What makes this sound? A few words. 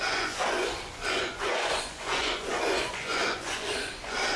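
breathing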